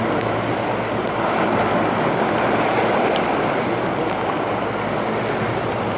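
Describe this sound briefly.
Storm-driven harbour water washing over a flooded wharf.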